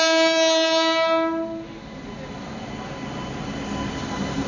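Indian Railways WAP-7 electric locomotive's horn sounding one steady blast of about a second and a half as it arrives at the platform, followed by the steady rumble of the locomotive and coaches rolling past.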